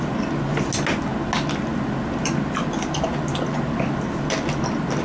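Mouth sounds of eating fresh cherries: chewing with a few short, sharp clicks of biting into the firm fruit, the loudest about half a second in.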